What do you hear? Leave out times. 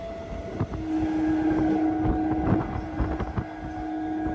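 Electric suburban local train running at speed, heard from inside the coach: wheels clacking over rail joints under a steady rush of noise and wind on the microphone. Steady humming tones run through it.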